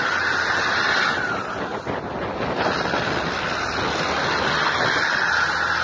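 Steady wind rush and road noise of a moving car heard through its open window, easing briefly about a second in.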